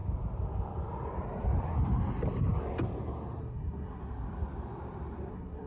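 Driver's door of a 2001 BMW 540i being opened: two sharp clicks of the handle and latch about two and a half seconds in, with a few dull thumps just before, over a steady low rumble.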